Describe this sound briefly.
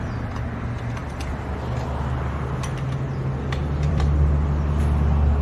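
Hand tools clinking a few times against the metal of an engine and gearbox being worked on, over a steady low machine hum.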